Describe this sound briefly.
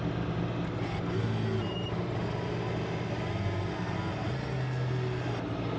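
Heavy rotator tow truck's diesel engine running steadily at a constant speed, a low, even hum.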